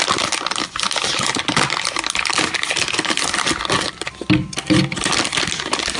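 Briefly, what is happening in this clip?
Clear plastic packaging bag crinkling as hands unwrap and handle the plastic toy parts inside, a continuous stream of small crackles.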